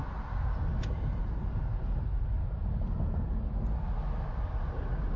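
Wind rush and road noise in an open-top Mustang convertible driving with the top down: a steady, heavy low rumble of wind buffeting the microphone.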